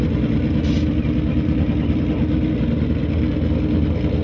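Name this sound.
motorcycle engine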